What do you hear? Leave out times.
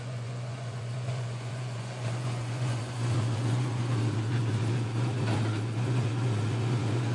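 The engine of a 1972 Chevrolet donk running steadily at idle, a deep even drone.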